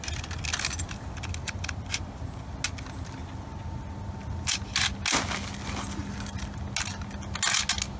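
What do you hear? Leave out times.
Metallic clicks and clacks of an M1 Garand rifle's action being handled by hand.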